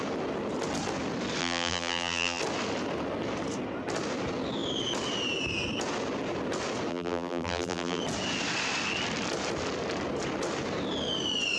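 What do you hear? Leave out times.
Fireworks display: a dense, continuous crackle and rumble of bursting shells, punctuated by sharp bangs.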